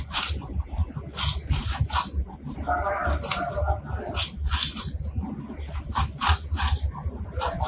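Two rabbits biting and chewing a fresh apple: a run of crisp, rapid crunches of firm apple flesh that come in bursts with short pauses between them.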